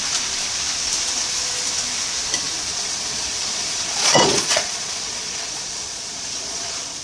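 Frozen asparagus and mushrooms sizzling in butter and olive oil in a frying pan: a steady hiss as the water from the frozen asparagus cooks off. One sharp clatter about four and a half seconds in.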